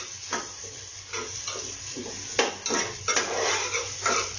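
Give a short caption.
Sliced onion and ginger frying in oil in a stainless steel pot, sizzling steadily.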